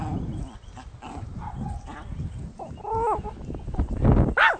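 Small dog barking in short, high-pitched yaps, twice: once about three seconds in and louder near the end.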